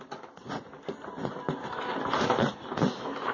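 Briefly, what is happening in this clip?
Scattered clicks, knocks and rustling from a phone being handled and moved about while recording.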